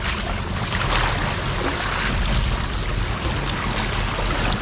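Wind buffeting the microphone over the steady wash of sea water against a small fishing boat's hull.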